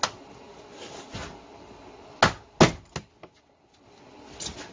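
Plastic cargo-area side trim panel of a 2015–2019 Subaru Outback being pulled loose, its clips popping free: a series of sharp clicks and knocks, the two loudest close together about halfway through.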